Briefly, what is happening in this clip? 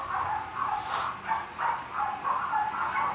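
Many small dogs barking and yapping together almost without pause, a dense overlapping chorus that dips briefly a few times.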